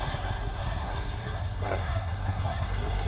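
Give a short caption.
Low, steady rumble of the 1973 Ford F100's 360 V8 engine running.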